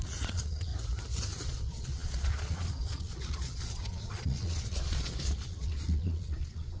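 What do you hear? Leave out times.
Two puppies play-fighting on grass: scuffling and rustling over a steady low rumble.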